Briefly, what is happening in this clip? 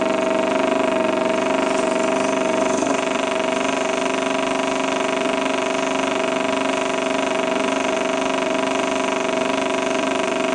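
A steady mechanical drone holding several constant pitches, like a motor running at an even speed without let-up.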